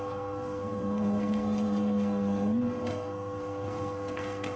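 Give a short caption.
Steady electrical hum.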